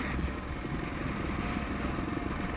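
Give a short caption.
Suzuki DR200's single-cylinder four-stroke engine running at steady, moderate revs while the bike rides over a rough dirt track. The engine note wavers slightly up and down.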